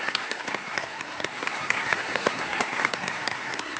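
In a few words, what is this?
audience applause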